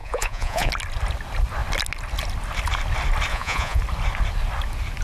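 Sea waves sloshing and splashing over a low-mounted camera as it dips under the surface and comes back out, with a steady low rumble and a few sharp knocks in the first two seconds, the strongest about two seconds in.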